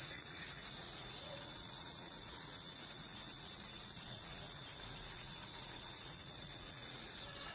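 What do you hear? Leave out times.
Steady high-pitched insect shrilling in two unbroken tones, one high and one higher.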